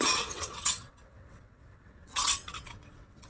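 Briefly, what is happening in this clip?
Hard plumbing fittings clinking and rattling against each other as they are handled and packed. There are three bursts.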